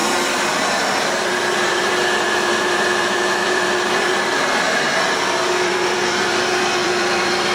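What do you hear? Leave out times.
A black-and-gold Eureka Powerline upright vacuum cleaner, the 10-amp version, switched on and running steadily.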